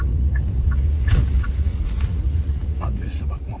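Low rumble of a car driving slowly, heard from inside the cabin, with scattered faint clicks; the rumble fades near the end.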